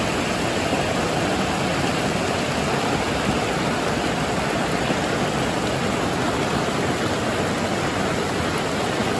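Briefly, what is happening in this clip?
Heavy rain falling steadily, a dense even hiss.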